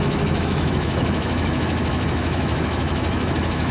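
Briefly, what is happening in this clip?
Heavy diesel engine of a mobile crane running steadily as it lifts counterweight slabs.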